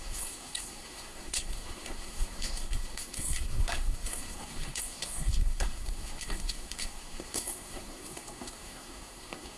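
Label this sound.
cordless screwdriver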